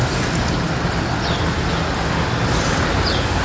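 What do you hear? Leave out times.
Street ambience: a steady low rumble of traffic, with a few short, falling bird chirps.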